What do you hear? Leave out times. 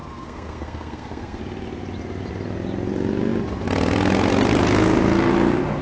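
Soundtrack effects: slow, wailing siren-like tones slide up and down.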